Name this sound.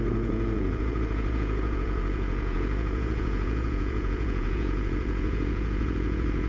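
motorcycle engine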